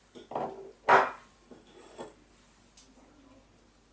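A few short, light clinks and knocks of kitchen utensils on a ceramic bowl while the pasta is being garnished; the loudest comes about a second in.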